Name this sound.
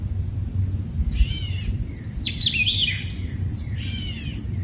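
bird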